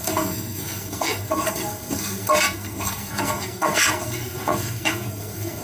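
Spoon or spatula stirring fried onion, garlic and dal in oil in a hot pan, clinking and scraping against the pan about once a second, over a faint sizzle.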